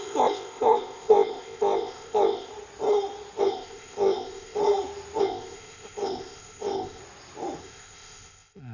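Mantled howler monkey giving a run of deep, rhythmic grunts, about two a second, that fade away near the end.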